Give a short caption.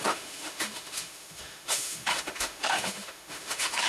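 Screwdriver scraping and prying at dust packed into the plastic duct of a clogged upright vacuum cleaner, in irregular short scrapes and clicks.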